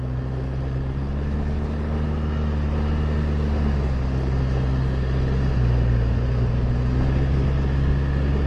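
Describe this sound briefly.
Quad bike (ATV) engine running under way, its pitch rising and falling several times as the throttle is worked along the trail.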